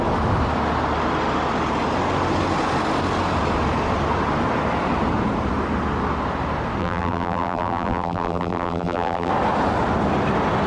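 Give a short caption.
Road traffic passing.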